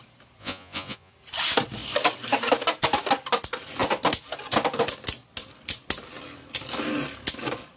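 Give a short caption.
Two Beyblade spinning tops, Divine Belial and Ultimate Valkyrie, whirring and clashing in a clear plastic stadium: a running clatter of plastic-and-metal clicks and knocks, with stretches of dense, rapid collisions.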